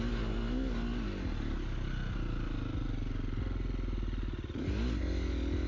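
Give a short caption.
KTM enduro motorcycle's engine under way.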